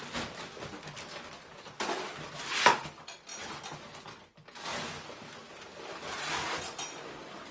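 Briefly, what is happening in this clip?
Irregular clattering, scraping and rustling as rubble is gathered by hand into builder's sacks at the foot of a wall.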